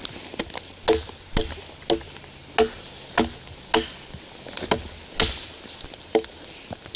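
Wooden baton striking wood: about nine sharp knocks, each with a short hollow woody ring, coming every half second to a second and fading out near the end.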